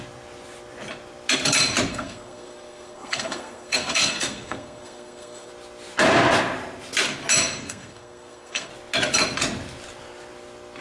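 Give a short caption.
Steel tools and parts clanking and knocking at irregular intervals, with some sharp metallic strikes, as a ball joint is worked into a truck's front axle knuckle. A faint steady hum runs underneath.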